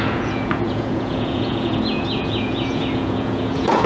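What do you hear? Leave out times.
Birds singing with short repeated chirps throughout, over steady outdoor background noise.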